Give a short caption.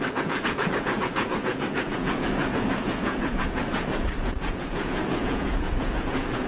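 Steam locomotives 3016 and 3642 double-heading a train uphill, their exhaust chuffing under load, heard from an open carriage window together with the steady rattle and clatter of the carriages' wheels on the rails.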